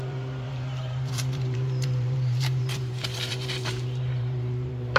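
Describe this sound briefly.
A steady low hum at one unchanging pitch, with a few faint clicks and ticks scattered over it.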